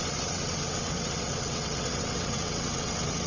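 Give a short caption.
Wood-Mizer LT35 portable band sawmill running, its engine-driven band blade sawing lengthwise through a log. The engine sound is steady.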